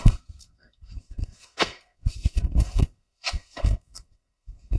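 A person doing burpees: repeated, irregular thuds and scuffs as hands and sneakered feet land and jump on a hard concrete floor.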